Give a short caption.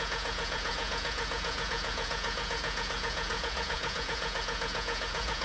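Ford Escort RS Turbo's 1.6 CVH turbo four-cylinder engine being cranked over on the starter motor without catching. It starts abruptly and runs at a steady, unbroken level. The engine is not getting fuel, which the owner puts down to the intercooler pipes being off, so the fuel metering valve senses no air flow.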